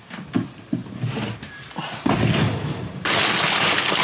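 A few light knocks, then a plastic grocery bag rustling and crinkling loudly from about halfway in, as items are pulled out of it.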